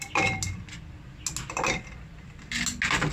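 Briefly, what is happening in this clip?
Ice cubes clinking against a glass and rattling in a plastic ice tray as ice is added to a glass of iced coffee, in several short bursts of clinks.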